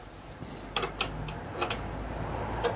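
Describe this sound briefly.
A light hammer tapping a block of wood held against an aluminium plate on a lathe faceplate.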